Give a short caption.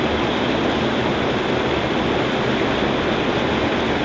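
Water pouring over a curved lock overflow weir and churning in the pool below: a steady rushing.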